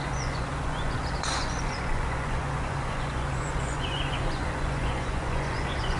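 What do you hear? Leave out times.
Small birds chirping and singing over a steady low hum.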